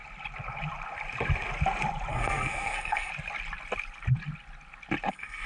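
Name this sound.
underwater bubbles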